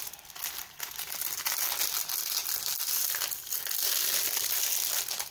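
Clear plastic packaging crinkling and rustling in the hands as a diamond painting kit is unwrapped, the crackling growing busier after about a second.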